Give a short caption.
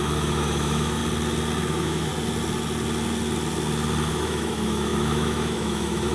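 Kubota M6040 tractor's diesel engine working under load while it drives a Maschio rotary tiller.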